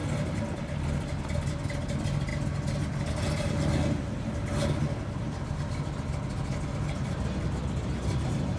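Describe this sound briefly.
Classic Chevrolet Caprice engine idling steadily as the car creeps past at walking pace, a low, even rumble.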